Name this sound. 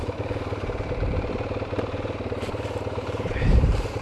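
dirt bike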